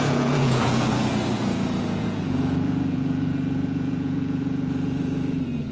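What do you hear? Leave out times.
Farm tractor engine pulling away.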